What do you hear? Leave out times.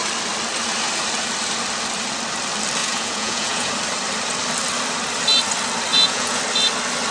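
Combine harvester running steadily.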